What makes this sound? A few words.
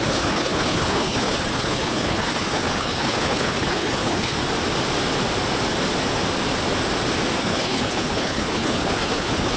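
waterfall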